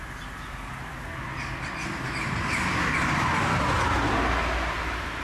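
A car passing on a nearby road: a rising and falling rush of tyre and engine noise that peaks about three and a half seconds in, with faint bird chirps over it.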